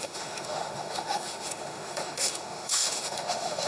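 Metal spoon stirring a thick blood-thickened sauce in a stainless steel sauté pan, scraping and clinking against the pan a few times. The loudest clink comes about three seconds in.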